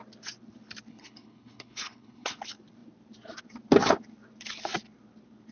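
A stack of hockey trading cards handled and flipped through by hand: soft, scattered ticks and swishes of card stock sliding over card, with one louder thump about three and a half seconds in. A faint steady hum lies underneath.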